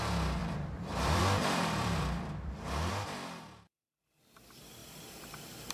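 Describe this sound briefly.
A car engine revving.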